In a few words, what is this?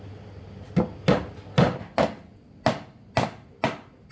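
wood striking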